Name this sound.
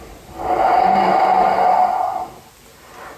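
breathing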